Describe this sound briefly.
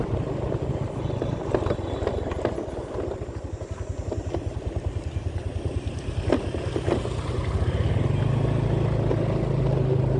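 Motorbike engine running steadily on the move, with road noise.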